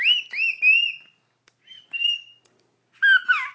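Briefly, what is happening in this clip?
A baby's vocalizing: a short low coo.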